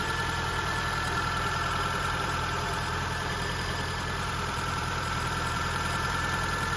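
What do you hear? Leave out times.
Nissan CA20E four-cylinder engine of a TD2000 roadster idling steadily.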